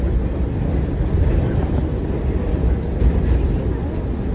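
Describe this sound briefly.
Steady low rumble of a New York City subway car on the Q line running along the track, heard from inside the car, with a few faint clicks.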